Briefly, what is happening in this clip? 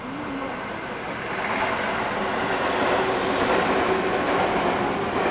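Interior noise of a Tobu 8000 series electric train car running on the line.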